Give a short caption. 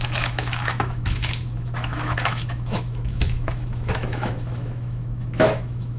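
Plastic and foil wrappers of football card packs crinkling and tearing as they are opened by hand, in irregular crackly bursts over a steady low hum.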